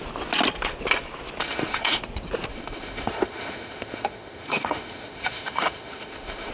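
Wooden parts of a homemade take-apart bucksaw frame knocking and clacking together as they are pulled from a backpack and handled, with a few sharp knocks and one brighter clink with a short ring about four and a half seconds in, over the rustle of handling.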